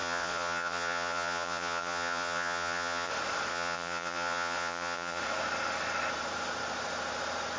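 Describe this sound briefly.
A Cirrus light airplane's piston engine and propeller drone steadily, heard from inside the cockpit.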